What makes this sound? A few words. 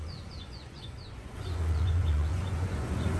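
engine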